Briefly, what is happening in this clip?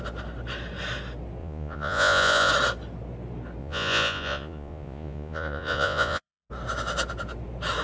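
Heavy, exaggerated panting of a person out of breath, short breaths with one louder, longer breath in each cycle.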